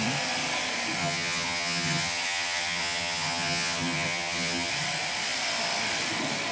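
Machine sheep-shearing handpiece on an overhead drive arm, its cutter sliding back and forth over the comb, running steadily with a continuous buzz as it shears through a lamb's fleece.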